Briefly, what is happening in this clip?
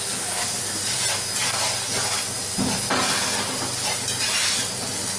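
Amaranth (rajgira) flour sizzling in hot ghee in a nonstick frying pan as it is stirred and roasted, with the soft scrape of a plastic spatula in repeated, irregular strokes.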